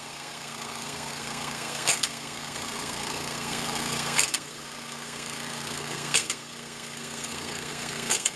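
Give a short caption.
Small petrol engine of a Groundsman TMC48 turf cutter running steadily.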